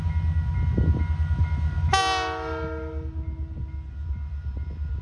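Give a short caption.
Railroad crossing bell ringing steadily while a Canadian Pacific diesel locomotive's low engine rumble grows as it approaches.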